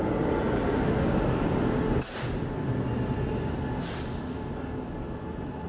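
Indian Railways electric locomotive and its passenger coaches passing close by on the adjacent track: a steady rolling noise of the train going past. There are a couple of brief higher-pitched surges near the middle, and the noise slowly fades as the coaches go by.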